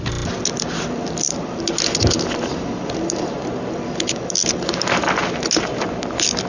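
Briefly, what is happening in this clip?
Hand socket ratchet loosening the case bolts on a lawn tractor transaxle.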